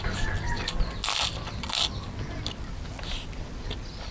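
Close-miked eating sounds of a mouthful of fried rice vermicelli noodles being chewed, with two short, loud mouth sounds about a second in, half a second apart, and softer smacks and clicks around them.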